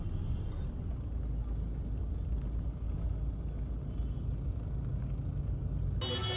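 Low, steady rumble of a car's engine and tyres heard from inside the cabin. About six seconds in it cuts to open street traffic noise with horns tooting.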